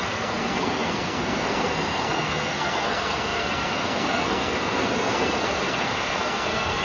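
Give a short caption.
An electric passenger train passing close by gives a dense steady rumble.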